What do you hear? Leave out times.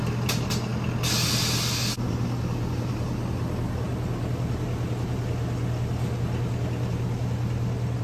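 Ford F-450's 6.7-litre Power Stroke V8 diesel running with a steady low drone.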